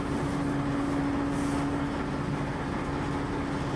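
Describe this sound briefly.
The old LAZ-695T bus heard from inside while it drives.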